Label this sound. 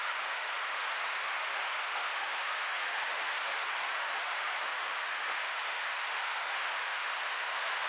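water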